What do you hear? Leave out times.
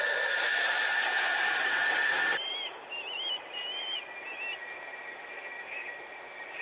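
A MiG-31's twin afterburning turbofan engines running loud as the jet flies past, a steady high whine over a rushing roar.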